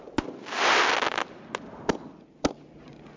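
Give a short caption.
Giant Panda 6-inch XXL canister shells firing from mortar tubes: a string of sharp bangs as the shells launch and burst, about twenty in all, unevenly spaced.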